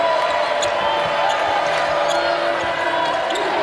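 A basketball being dribbled on a hardwood court, repeated sharp bounces over the steady noise of an arena crowd.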